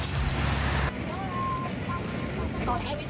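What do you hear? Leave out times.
A passenger train passing close by.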